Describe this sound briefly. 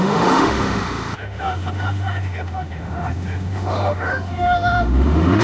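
Dodge Challenger Hemi V8 revved in short blips.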